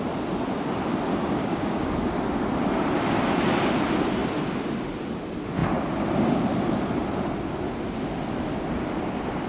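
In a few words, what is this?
wind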